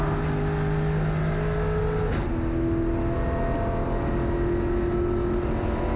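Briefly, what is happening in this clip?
Race car engine at high revs, heard from inside the cockpit.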